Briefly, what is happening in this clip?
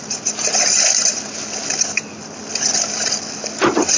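Dry leaf and bamboo-leaf litter rustling and crackling as a caught rooster is handled and shifts about on the ground. There are a few sharper crackles.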